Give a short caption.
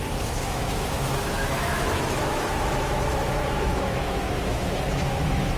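Steady rushing wind, with a low humming drone held beneath it.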